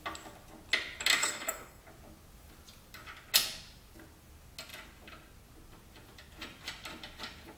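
Metal chute block being handled against a zero-turn mower's steel deck: a cluster of light metallic clinks about a second in, one sharp click at about three and a half seconds, then scattered softer taps.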